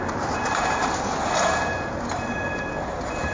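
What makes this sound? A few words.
level crossing alarm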